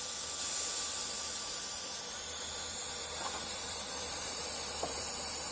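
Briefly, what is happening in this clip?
Steady, loud steam hiss from the live-steam Aster FEF 4-8-4's miniature steam turbine generator and its control valve.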